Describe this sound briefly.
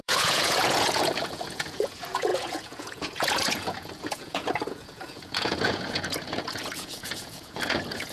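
Eggs knocking and clinking as they are handled in a steel bowl, with a rooster crowing.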